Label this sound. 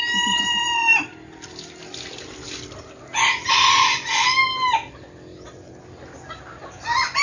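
chicken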